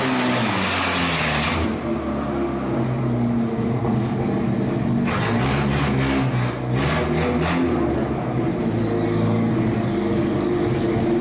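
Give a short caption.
Chevrolet Opala's engine running as the car manoeuvres.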